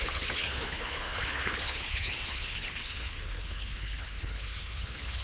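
Electric Tamiya M-chassis RC cars running on an asphalt track, their motor and gear whine rising and falling as they pass, over tyre hiss and a steady low rumble.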